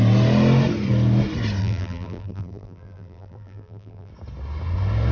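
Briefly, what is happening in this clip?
Turbocharged Chevrolet Silverado pickup's engine revving hard and rising and falling in pitch while its rear tires spin in donuts.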